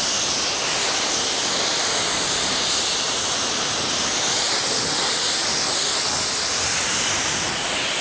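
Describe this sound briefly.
Kränzle 1322 pressure washer spraying a steady hissing jet of water onto a car body as the shampoo is rinsed off.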